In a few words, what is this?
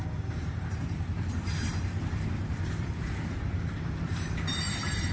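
freight train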